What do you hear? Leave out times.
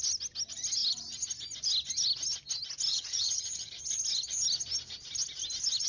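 Sunbird lure call recording: a dense, unbroken stream of rapid, high-pitched chirps and twitters.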